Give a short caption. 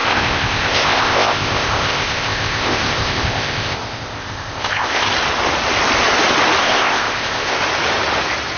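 Stormy seaside ambience.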